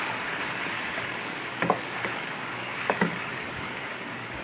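Hot oil sizzling in a kadhai of fried onions as mashed bottle gourd is stirred in, with a spatula knocking against the pan a few times about two and three seconds in.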